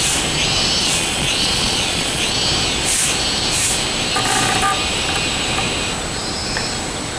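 Minmin cicada (Hyalessa maculaticollis) singing its repeated 'meen-meen' phrase: high rising-and-falling notes about one a second, fading out about six seconds in. Two brief hissy bursts come near the middle, and a short pitched call about four and a half seconds in.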